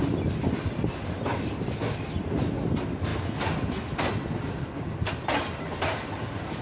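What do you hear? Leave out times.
Passenger train coaches rolling along a station platform: a steady rumble from the wheels and running gear, with irregular clicks and clunks as the wheels cross rail joints and faint wheel squeal.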